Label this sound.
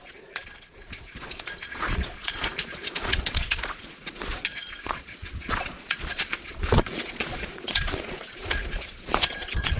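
footsteps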